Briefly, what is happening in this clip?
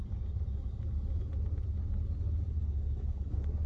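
Steady low rumble of a motor vehicle on the move, with faint ticks and rattles over it.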